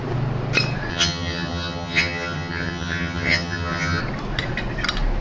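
Brushed chrome Zippo lighter being handled: a series of sharp metal clicks and clinks as the insert is worked out of its case. The loudest comes about half a second in, with a short ring.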